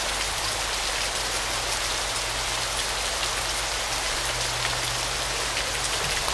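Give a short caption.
Steady hiss of falling, splashing water, like heavy rain or a waterfall, with scattered sharper drip-like ticks.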